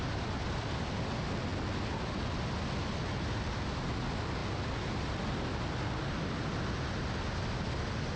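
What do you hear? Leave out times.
Steady wind rush over a camera mounted outside a Cessna 172 Skyhawk II in flight, with the drone of its piston engine and propeller underneath.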